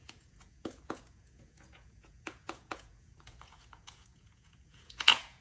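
Light clicks and taps from a stiff homemade Kevlar and UHMWPE armor plate being handled. Near the end comes one short, sharp scrape, the loudest sound, as a razor blade is dragged against the hard plate.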